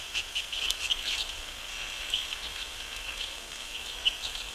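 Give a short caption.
Small songbirds at the feeders giving short high chirps and twitters on and off, in brief clusters, over a steady background hiss.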